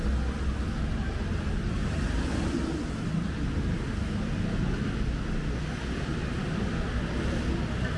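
Steady city street noise: a low traffic rumble mixed with wind buffeting the microphone.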